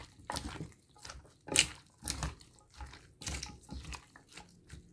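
A hand mixing raw chicken pieces in a soy sauce marinade in a bowl: wet squishing of the meat in short, irregular bursts about twice a second.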